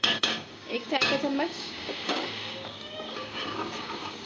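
Ginger-garlic paste being added to browned onion frying in hot ghee. A spoon knocks a few times on the pot, then the mixture sizzles steadily as it is stirred.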